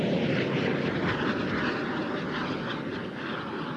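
KillaJoule electric streamliner sidecar motorcycle running at speed on the salt: a steady rushing sound with no engine note, easing slowly as it draws away.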